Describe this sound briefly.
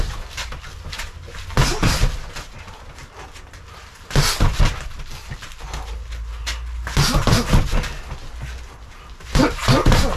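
Boxing gloves punching a Century BOB freestanding mannequin bag.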